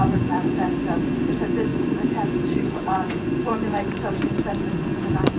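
Indistinct speech that cannot be made out, over a steady low hum from the recording.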